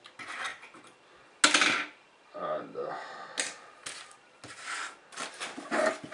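Small screws and plastic drone parts being handled on a workbench: a series of light clicks and taps, with rustling of a small plastic zip bag. The loudest rustle comes about two seconds in.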